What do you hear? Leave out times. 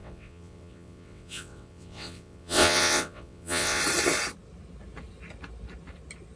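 A person eating at the table: faint chewing and small clicks.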